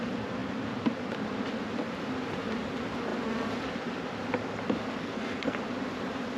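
Honey bees buzzing steadily over an opened hive, a low even hum. A few sharp clicks break through, about a second in and several more around four to six seconds in, as frames are worked in the wooden hive box.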